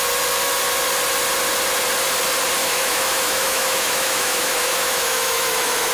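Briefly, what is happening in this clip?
Racing quadcopter's four Racerstar 2403 2300KV brushless motors spinning HQ 5-inch three-blade props, heard from the onboard camera: a loud, steady high-pitched whine at near-constant throttle over a heavy rush of wind and prop wash.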